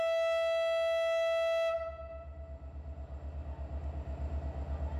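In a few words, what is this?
train horn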